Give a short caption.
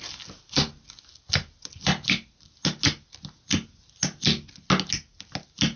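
Thick cookie-dough slime, a blend of wood, Amazon, clear and clay slimes, being stretched and pressed by hand.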